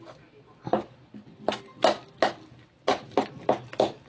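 Metal spoon knocking against an enamel bowl as flour is stirred into thick grated potato and pumpkin batter: about nine sharp clacks, coming faster, about three a second, in the second half.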